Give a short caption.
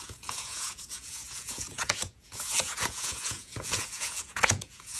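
Paper sticker sheets being handled and leafed through at close range: crisp rustling, light scrapes and small clicks, coming and going in irregular bursts.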